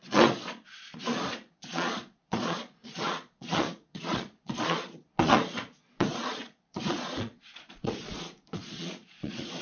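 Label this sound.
squeegee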